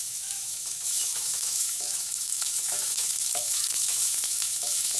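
Freshly added sliced onions sizzling in hot oil in a kadai, stirred with a wooden spatula that scrapes and taps against the pan. The sizzle grows a little louder about a second in, with sharp clicks of the spatula on the pan throughout.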